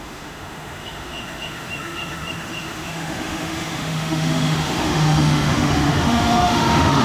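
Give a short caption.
Sydney Trains Millennium double-deck electric train pulling in to the platform. Its rumble grows steadily louder and an electric whine from its drive falls slowly in pitch as it slows.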